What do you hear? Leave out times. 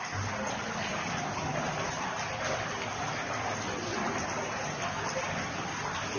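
Indoor tiered stone fountain splashing steadily into its basin.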